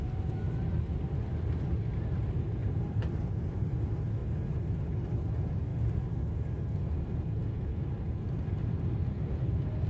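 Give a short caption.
Boeing 777-300ER's GE90 engines heard from the cabin while taxiing: a deep steady rumble.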